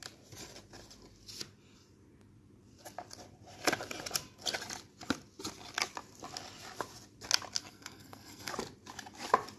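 A cardboard box being opened and handled by hand: scattered rustles, scrapes and small knocks of cardboard and packing. The handling is quiet at first and gets busier from about three seconds in.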